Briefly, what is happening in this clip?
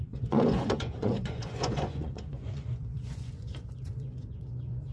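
A few scattered metallic knocks and clinks from spanners and bolts on the steel frame of a Yanmar combine harvester, over a low steady hum.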